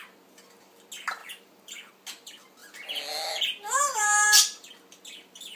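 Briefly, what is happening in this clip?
Blue-fronted Amazon parrot chattering in a few separate calls.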